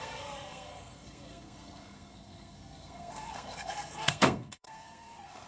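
Jun Cheng mini quadcopter's small motors and propellers whining, the pitch rising and falling as the throttle changes. About four seconds in there is a loud sudden thump, followed by a very brief dropout.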